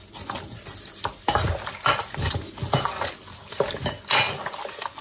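Pork back ribs in marinade being mixed by gloved hands in a stainless steel bowl: irregular wet slaps and squelches of meat, with sharp knocks as pieces hit the bowl, the loudest about four seconds in.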